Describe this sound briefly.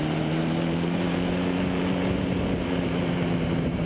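Powered parachute engine and propeller running steadily in flight, with wind rushing over the microphone.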